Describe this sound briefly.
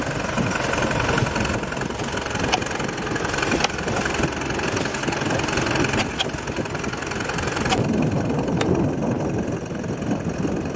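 Old tractor engine running steadily while its rear winch drum hauls in a fishing-net rope, with a few sharp ticks scattered through.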